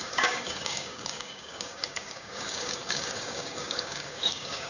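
Hot sunflower-oil tempering of fried shallots and curry leaves poured onto a vegetable curry, crackling with an irregular patter of small sharp pops as the hot oil meets the gravy.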